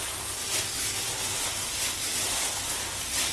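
Wet squishing of ground beef and soaked bread being kneaded by hand, with the crinkle of loose plastic food-safe gloves. It comes as an even, hissy squelching with irregular sharper squishes.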